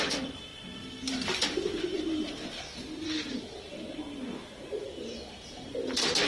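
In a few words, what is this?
pigeon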